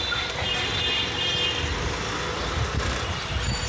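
Street traffic noise heard from a slowly moving rickshaw, with a thin high tone lasting about a second near the start and a few low knocks toward the end.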